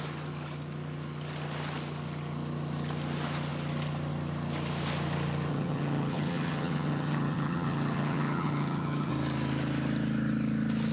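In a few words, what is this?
jet boat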